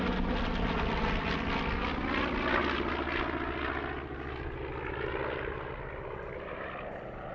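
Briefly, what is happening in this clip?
The twin radial piston engines of a B-25 Mitchell bomber making a low flyby.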